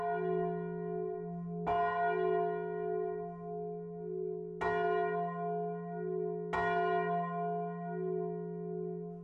Ctr de l'Église, Mametz, France - église St-Vaast de Mametz - Pas-de-Calais - 12h+Angélus
église St-Vaast de Mametz - Pas-de-Calais
Une seule cloche - 12h+Angélus
"Cette cloche a été fondue le 14 juillet 1862 et bénite solennellement sous l’administration de Messieurs Chartier Prosper maire de la commune de Mametz département du Pas de Calais et Scat Jean-Baptiste Adjoint. Monsieur l’abbé Delton, Amable Jean-Baptiste desservant la paroisse de ladite commune.
Elle a reçu les noms de Félicie Marie Florentine de ses parrain et Marraine Monsieur Prisse Albert Florian Joseph attaché au Ministère des Finances et Madame Chartier Prosper née Félicie Rosamonde Lahure."